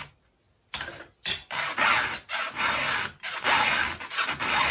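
Round chainsaw file rasping across a saw chain's cutter teeth in a run of push strokes, with a short pause near the start and a sharp click about one and a half seconds in. The file is angled down into the gullet to cut back the hook on worn cutters.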